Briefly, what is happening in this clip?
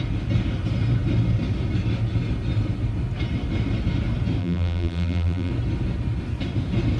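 Empty coal hopper cars of a freight train rolling past, a steady low rumble.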